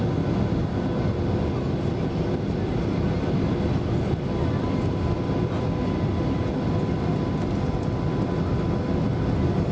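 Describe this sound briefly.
Boeing 737-800 cabin noise while taxiing: the CFM56-7B engines running at low taxi thrust, a steady rumble with a faint high whine.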